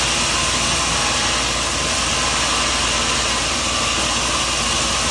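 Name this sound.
sawmill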